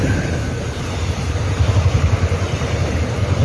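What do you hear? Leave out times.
Korail Mugunghwa-ho passenger train passing close by.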